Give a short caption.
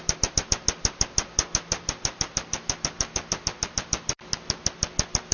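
Ussuri bat's echolocation calls, made audible by a bat-detector recording.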